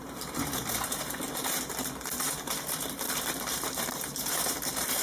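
Clear plastic bag crinkling and rustling in the hands as it is worked around a small plastic PoE injector, a dense run of small sharp crackles.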